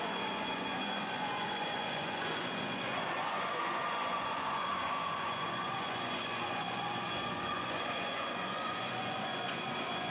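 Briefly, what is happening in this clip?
Ice rink game sound during youth hockey play: skate blades scraping and carving on the ice.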